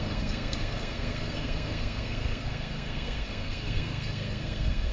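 Radio-controlled lawn mower's engine running steadily as the mower drives across the lawn.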